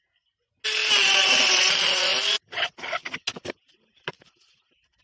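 A power tool runs on wood for under two seconds and cuts off suddenly. A quick run of knocks follows, then two single sharp taps of a hammer on a chisel in wood.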